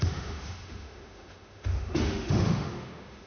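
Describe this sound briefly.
Judoka bodies thudding and shifting on tatami mats during katame-no-kata grappling, with rustling judo jackets. There are several dull thumps.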